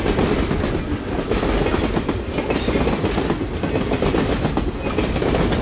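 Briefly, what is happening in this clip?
Train rolling past, its wheels clacking over the rail joints: a steady rumble with frequent, uneven clicks that keeps on without a break.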